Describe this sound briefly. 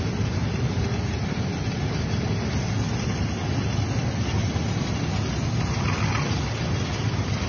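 Glass factory machinery running with a steady low drone that does not change.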